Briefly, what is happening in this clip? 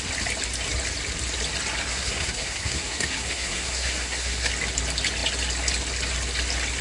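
Koi pond water trickling steadily, with a constant low hum underneath.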